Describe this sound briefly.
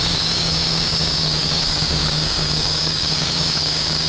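U818A-1 quadcopter's motors and propellers, recorded through the drone's own onboard microphone, giving a loud high whine over a low hum.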